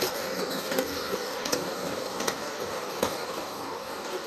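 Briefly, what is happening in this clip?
Large-scale (G scale) electric model of Percy the small engine running along the track, pulling open wagons: a steady rattle of wheels on rail.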